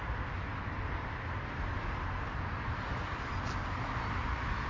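Steady outdoor city background noise: a low rumble with an even hiss, typical of distant road traffic.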